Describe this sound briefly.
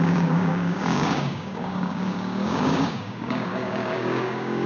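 Bentley Continental GT3 race car's twin-turbo V8 passing on a wet track.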